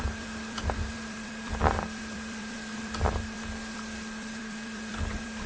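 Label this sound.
computer mouse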